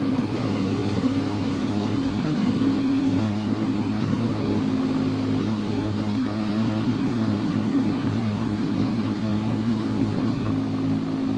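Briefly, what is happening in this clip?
Lockheed Super Constellation's Wright R-3350 radial piston engines, heard inside the cabin as a steady propeller drone.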